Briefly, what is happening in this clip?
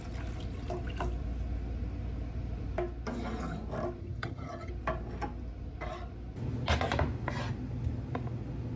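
Glass jars being handled on a cutting board and packed with cabbage: scattered sharp clinks and knocks, about eight of them, over a steady low kitchen hum.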